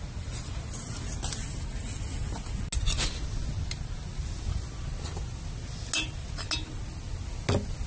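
Kitchen utensils clicking and knocking against cookware while potatoes are cooked: a few scattered sharp clicks, the loudest about halfway through, with two more soon after, over a low steady rumble.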